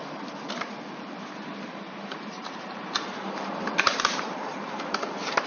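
Light clicks and taps of small objects being handled on a tabletop, a few at first, then a cluster about four seconds in and more near the end, over a steady hiss.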